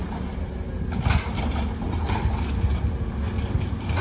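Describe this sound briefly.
Automated side-loader garbage truck, a Heil Rapid Rail on a CCC chassis, running and driving along the street between pickups.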